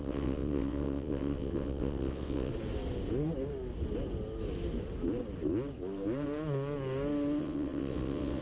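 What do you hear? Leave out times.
1989 Yamaha YZ250's single-cylinder two-stroke engine revving up and dropping off over and over as the bike is ridden hard, its pitch climbing and falling with throttle and gear changes.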